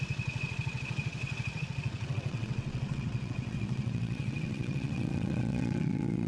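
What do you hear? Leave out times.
Yamaha Mio Soul i scooter engine running with the CVT cover off, its drive belt and clutch turning, with a steady high-pitched hiss over the engine's even pulsing.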